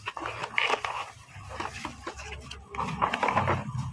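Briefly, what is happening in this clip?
Cardboard being handled and folded by hand: irregular scraping, rustling and crackling as the sheet is slid, bent and creased, with short sharp clicks throughout.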